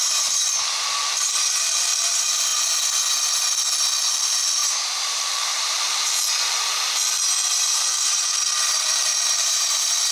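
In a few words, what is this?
angle grinder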